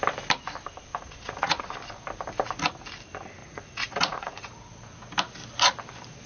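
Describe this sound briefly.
Kitchen knife chopping carrot and green papaya on a plastic cutting board.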